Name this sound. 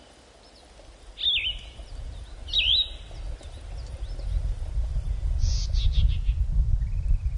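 bird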